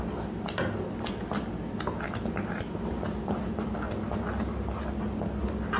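Wooden spatula stirring thick, wet semolina that has soaked up its water in a pan: irregular soft squelches, scrapes and light taps, over a faint steady hum.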